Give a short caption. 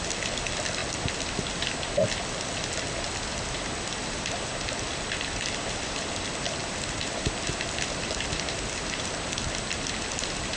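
Underwater reef ambience: a dense, steady crackle of tiny clicks from snapping shrimp.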